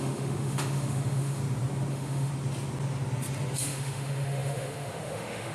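Steady low machine hum that fades out about five seconds in, with two light clicks of things being handled.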